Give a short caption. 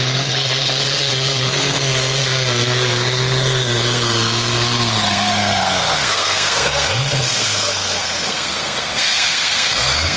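Diesel engine of a pulling tractor running flat out under heavy load as it drags a weight sled, a steady drone for most of the pull.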